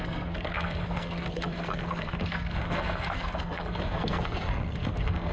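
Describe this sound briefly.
Water splashing and lapping along a kayak's hull as it is paddled across choppy open water, with short splashes throughout.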